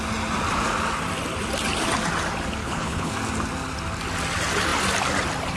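Small waves washing in over shallow pebbles at the sea's edge: a steady rush of water that swells about half a second in and again near the end.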